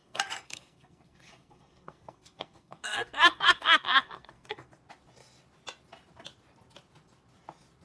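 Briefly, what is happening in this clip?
Scattered short clicks and clinks of tableware and eating during a meal.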